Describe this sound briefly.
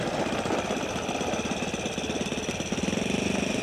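Saito 1.00 four-stroke glow engine of a Hanger 9 P-40 RC warbird running at low throttle on the ground, its level swelling and dropping with the throttle.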